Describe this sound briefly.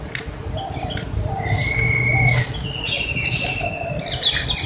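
Small birds calling.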